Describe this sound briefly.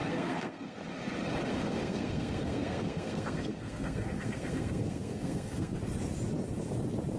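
Passenger train hauled by the steam locomotive 6233 Duchess Of Sutherland, heard from a carriage window: continuous running noise of the train climbing a steep gradient.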